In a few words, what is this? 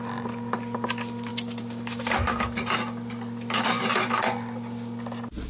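metal parts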